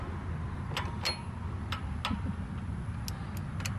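Socket wrench being worked onto a water-pump bolt on a Cummins diesel engine: about eight irregular sharp metallic clicks and taps, over a steady low hum.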